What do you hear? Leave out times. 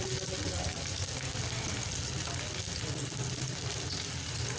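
Oil sizzling and crackling steadily, with many small pops, as egg-coated potato patties shallow-fry in a pan.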